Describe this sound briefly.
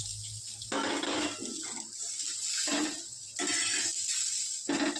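Chillies, garlic and coconut sizzling in mustard oil on a hot tawa, a steady hiss. A metal spatula scrapes and knocks irregularly against the pan as the pieces are turned and lifted out onto a steel plate.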